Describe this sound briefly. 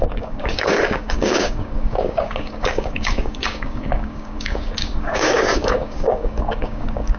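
Close-miked biting and chewing of braised pig's trotters: irregular wet mouth sounds.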